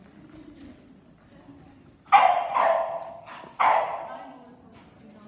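A dog barks loudly twice, about a second and a half apart, each bark trailing off in the echo of a large hall.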